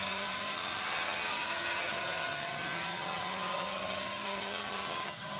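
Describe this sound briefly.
Volkswagen Golf R (Mk7) 2.0-litre turbocharged four-cylinder, breathing through a de-catted ARMYTRIX turbo-back valved exhaust, running under load on a chassis dyno.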